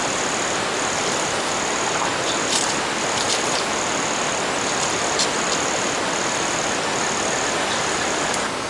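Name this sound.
insect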